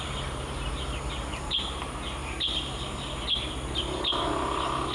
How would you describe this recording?
Birdsong, Traffic Sound, in the Park, Zoom H2n MS+ XY